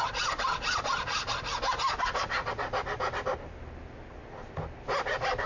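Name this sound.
file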